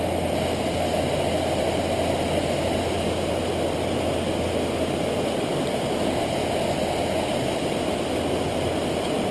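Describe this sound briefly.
Steady rush of the Upper Sacramento River's flowing water.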